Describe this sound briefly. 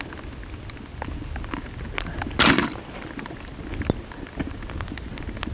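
Mountain bike ridden over rough, slippery trail: scattered clicks and knocks from the bike.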